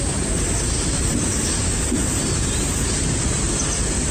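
Steady chirring of insects, with a faint tap about one and a half seconds in.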